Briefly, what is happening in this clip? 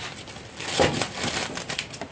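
Thin plastic stretch film crinkling and rustling in irregular crackles as it is handled around a wrapped plant pot, with a few short knocks.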